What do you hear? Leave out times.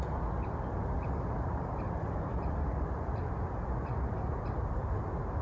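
Steady low outdoor rumble, such as wind on the microphone or distant traffic, with a few faint high chirps now and then.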